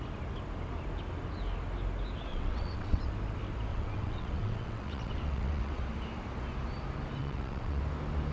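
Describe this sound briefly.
City outdoor ambience.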